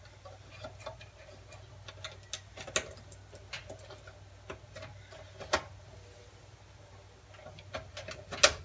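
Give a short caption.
Plastic wire-harness plugs being pushed onto the pin headers of an electric oven's control board: scattered small clicks and handling rattles, with a few sharper snaps.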